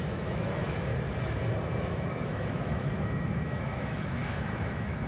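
Twin-engine jet airliner's engines running at takeoff power during its takeoff roll: a steady, loud, deep rumble with a rushing hiss above it.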